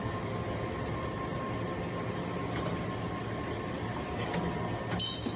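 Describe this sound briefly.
TCM hydraulic metal-chip briquetting press running, with the steady hum of its hydraulic pump unit.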